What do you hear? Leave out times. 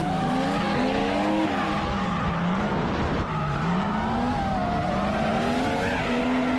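BMW E36 drift car sliding through corners, its engine revving up and down in repeated swoops over a steady hiss of tyre squeal and skidding.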